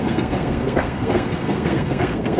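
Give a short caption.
Passenger coaches of a long train rolling past close by, the wheels clattering steadily over the rail joints.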